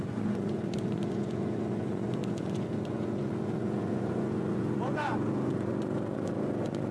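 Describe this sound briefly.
Harley-Davidson touring motorcycle's V-twin engine running at a steady cruise on the highway. The engine note holds steady.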